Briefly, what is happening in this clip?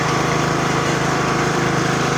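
Craftsman T1200 riding lawn mower's engine running steadily at mowing speed, blades cutting grass, on a test mow after its carburetor was sorted.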